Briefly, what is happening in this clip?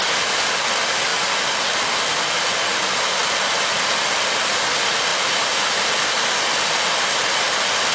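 Eight gerb spark fountains of a ground firework set piece hissing in one steady, even rush.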